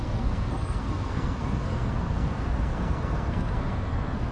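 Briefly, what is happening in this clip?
Street traffic with a streetcar passing close by.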